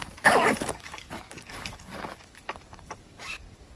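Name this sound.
zipper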